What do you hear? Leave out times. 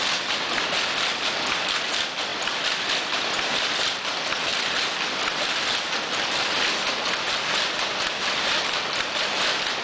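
Jacquard rapier loom running, a dense, steady rattling clatter of very fast ticks with no pauses.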